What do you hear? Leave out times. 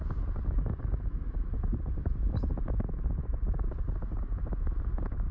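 Wind buffeting the phone's microphone at the car's side, over the low rumble of the car driving along a paved road: a steady, rough noise.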